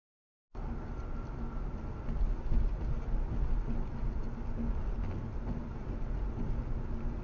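Steady low road and engine rumble of a car cruising on a highway, heard from inside the cabin through a dash cam's microphone, starting about a second in after a moment of dead silence.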